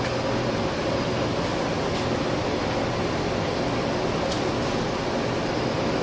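Samosas deep-frying in a wok of oil on a gas burner: a steady sizzle over a low machine hum, with a few faint light clicks.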